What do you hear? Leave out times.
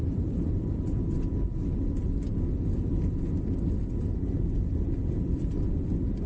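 Airliner jet engines heard from inside the cabin.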